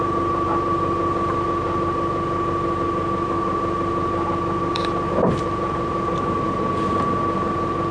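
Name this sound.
machine hum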